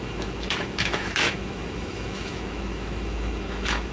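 A few short clicks and taps from small objects handled at a table, the loudest about one and a half seconds in, over a steady low hum.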